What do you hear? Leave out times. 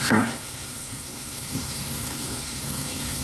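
Chef's knife slicing a large onion into rings on an end-grain wooden cutting board, each cut ending in a sharp knock on the wood.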